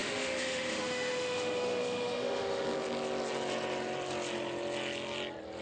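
Unblown racing powerboat engines running flat out as the boats pass, the engine note falling slowly as they go by.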